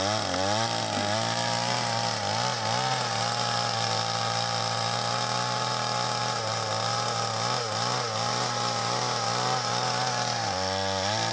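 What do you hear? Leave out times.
Chainsaw running at high revs while cutting through a log, its pitch wavering under load.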